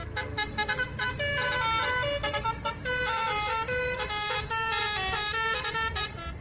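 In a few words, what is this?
bus horn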